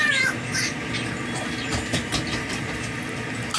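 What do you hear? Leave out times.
A chef's knife slicing through steamed stuffed squid on a wooden cutting board.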